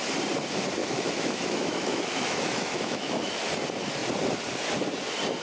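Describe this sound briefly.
Outdoor ambience: wind buffeting the microphone over a steady murmur of a crowd's voices.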